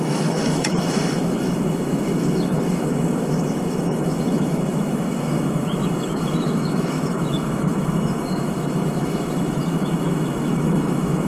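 Steady outdoor background rush with a single sharp click about half a second in and a few faint bird chirps later on.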